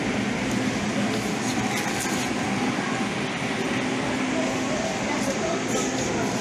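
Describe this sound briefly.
Indoor shop ambience: a steady low hum with distant, indistinct voices of other people.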